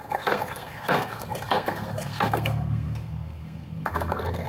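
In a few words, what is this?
spoon stirring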